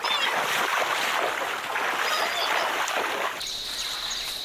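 Asian elephants wading through a shallow river, water splashing and sloshing around their legs. About three and a half seconds in it changes abruptly to a quieter steady high whine over a low hum.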